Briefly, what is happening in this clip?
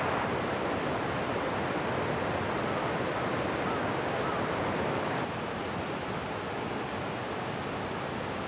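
Steady rushing of a snowmelt-swollen river.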